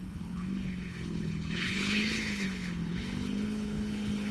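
Lifted GMC Sierra 2500HD pickup's engine revving hard as the truck spins its tyres across a dirt field, its pitch wavering up and down. A rushing hiss rides over it for about a second, a little under two seconds in.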